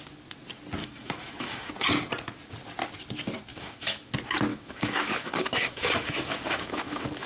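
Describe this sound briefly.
Plastic shrink-wrap and a cardboard box being cut, torn and crinkled open by hand, irregular rustling broken by sharp clicks and knocks.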